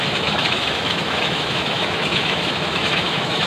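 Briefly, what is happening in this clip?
Steady rush of flowing river water, an even hiss without change.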